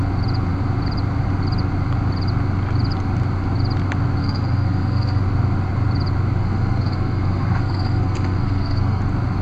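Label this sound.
cat eating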